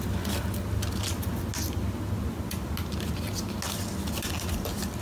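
Small paper snips cutting thin die-cut cardstock: a string of faint, sharp snips, irregularly spaced, about a dozen in all.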